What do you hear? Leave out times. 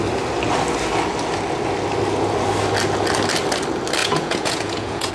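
Sweetened rice frying gently in a nonstick pan, a steady soft sizzle under a low hum.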